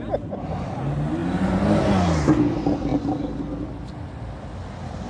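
A car driving off past the crowd, its engine note rising and then falling as it goes by, loudest about two seconds in.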